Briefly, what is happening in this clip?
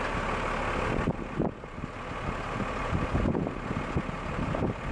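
Cummins 5.9-litre inline-six turbo diesel of a Freightliner FL70 truck idling steadily, with irregular thumps and crackles throughout.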